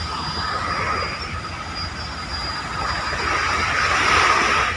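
Small, gentle waves washing onto a sandy beach, swelling about four seconds in, over a faint steady hum.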